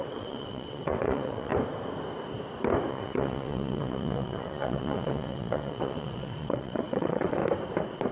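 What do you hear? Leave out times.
Fireworks display.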